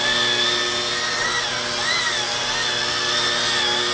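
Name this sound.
hand mixer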